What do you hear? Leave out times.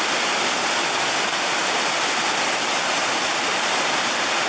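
Small river waterfall.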